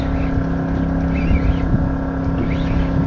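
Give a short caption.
A boat's motor running steadily, a constant even-pitched hum over a low rumble.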